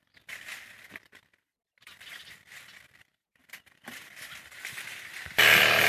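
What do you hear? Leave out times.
Dry date palm fronds rustling and crackling in short bursts.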